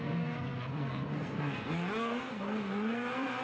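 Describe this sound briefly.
A small rally hatchback's engine revving hard and falling back between gears through a cone slalom.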